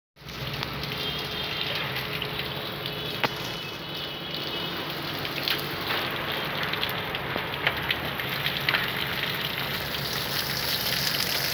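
Water jet from a hose spraying onto an air conditioner's outdoor condenser coil, a steady hiss of water with a constant low hum beneath and a few faint ticks, washing dust out of the coil.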